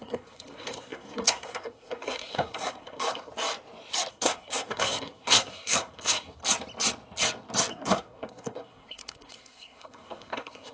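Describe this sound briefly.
Hand ratchet with a T30 Torx bit clicking steadily as it winds out already-slackened wing bolts.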